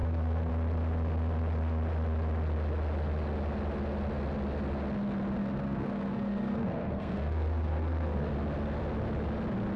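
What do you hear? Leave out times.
Quadcopter's electric motors and propellers whining loudly, heard close up from the camera on the craft, the pitch drifting up and down as the throttle changes.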